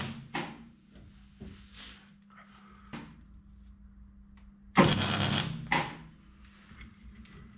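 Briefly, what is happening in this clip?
Metal clicks, clanks and knocks from hand work on a steel gear linkage, with about five loud, sharp clunks spread through it. A steady low hum runs underneath.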